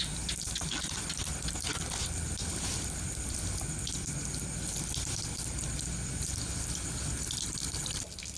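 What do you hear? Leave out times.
Water running from an outdoor tap and splashing as a man washes his hands and face under it for ablution, with many small splashes and drips.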